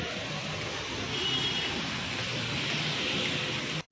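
Steady rush of heavy rain falling on a street, mixed with traffic noise, with a brief high tone about one and a half seconds in.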